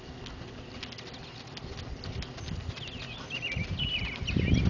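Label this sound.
horse hooves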